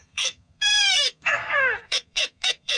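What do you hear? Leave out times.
White-browed crakes calling, several birds at once: fast runs of chattering, arched notes that overlap and repeat, broken by a few short pauses. This is a bird-lure (pikat) recording meant to draw crakes in.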